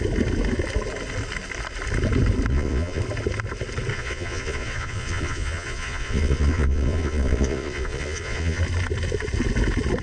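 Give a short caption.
Muffled underwater water noise picked up by the camera.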